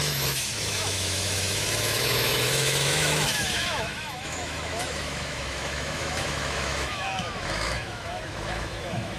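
Diesel engine of a 9,500 lb Pro Farm class pulling tractor running flat out while pulling a weight-transfer sled, black smoke pouring from the stack. Its note drops in pitch about half a second in and again a few seconds later as the sled's load builds and the engine lugs down.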